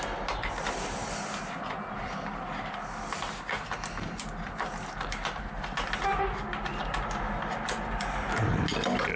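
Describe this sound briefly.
A socket ratchet clicking in runs of quick, evenly spaced clicks as the bolts holding a motorcycle's rear-set bracket to the frame are undone, with handling knocks in between.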